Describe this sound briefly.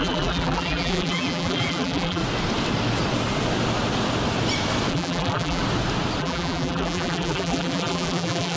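Ocean surf washing in steadily, with seagulls calling now and then.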